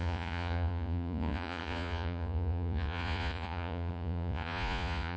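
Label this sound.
concrete rake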